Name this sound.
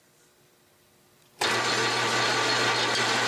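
lathe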